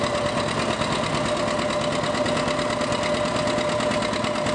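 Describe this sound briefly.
John Deere two-cylinder tractor engine running steadily under load as it pulls a weighted sled.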